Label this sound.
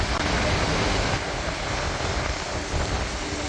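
ship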